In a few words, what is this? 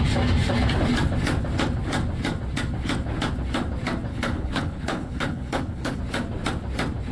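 power hammer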